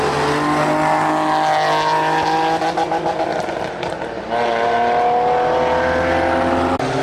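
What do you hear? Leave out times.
Motorcycle engines at speed on a racing circuit, rising in pitch as they accelerate and shift up through the gears, several times over. The sound changes abruptly a few times as one run gives way to another.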